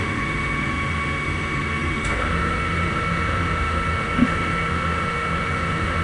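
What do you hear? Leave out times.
3018 desktop CNC router's Z-axis stepper motor jogging the spindle straight up at a slow constant feed.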